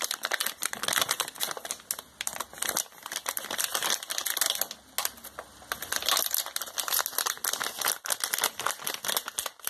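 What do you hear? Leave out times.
Plastic packaging crinkling and rustling in irregular bursts with sharp crackles: a plastic postal mailer being torn open and a cable adapter pulled out of its plastic bag.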